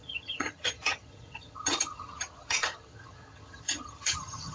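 Scattered light clicks and knocks of hand tools and a wooden guard block being handled on the steel table of a woodworking shaper (spindle moulder), with a quick cluster of sharper clicks near the end. A faint steady tone comes in about one and a half seconds in.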